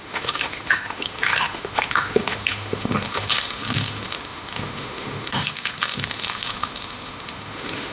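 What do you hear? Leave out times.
Someone eating black bean noodles (jjajangmyeon): wet chewing and mouth clicks throughout.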